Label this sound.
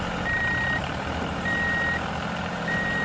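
reversing alarm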